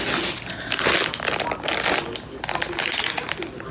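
Thin plastic packaging crinkling as it is handled: a fairly faint run of irregular crackles, heavier about one second and two seconds in.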